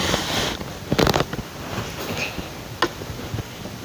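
Handling noise from plush toys being moved against a fabric bedspread close to the microphone: soft rustling, a few sharp clicks about a second in and a single click about three seconds in.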